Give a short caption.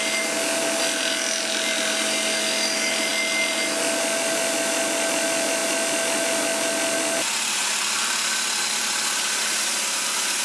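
Belt grinder's motor coming up to speed.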